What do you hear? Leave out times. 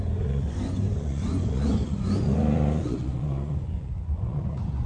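Rock bouncer buggy's engine revving hard in repeated rising and falling bursts as it claws up a steep rock-and-dirt hill climb.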